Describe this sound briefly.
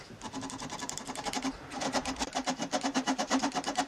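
A hand file rasps in quick strokes across the steel ball peen of a hammer head held in a bench vise.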